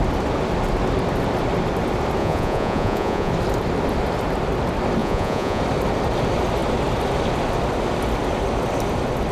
Après une averse. à l'abri d'un rocher en face de la mer.
After a downpour. sheltered from a rock in front of the sea.
April 2019.